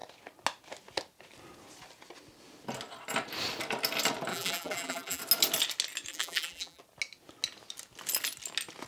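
Handling noises of a V-Force Grill paintball mask being reassembled: scattered plastic clicks, then a few seconds of dense metallic jingling and rattling in the middle, and more clicks near the end as a key on a keyring turns the mask's lens-frame lock.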